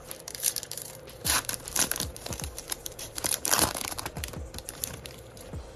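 Foil baseball-card pack wrapper being torn open and crinkled by hand, in a series of sharp crackling rustles, the loudest about three and a half seconds in.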